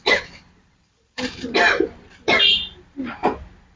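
Marker pen writing on a whiteboard: a series of short squeaks and scrapes, one for each written stroke, some with a high squealing tone.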